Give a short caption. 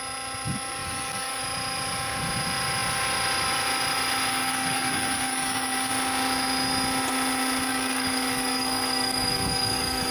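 Bell 206 JetRanger-type helicopter in flight: a steady high turbine whine over the rotor noise.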